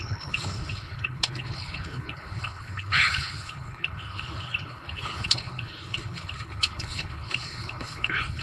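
Car cabin noise while driving: a steady low engine and road rumble, with a series of faint short high ticks, a few each second, through most of it.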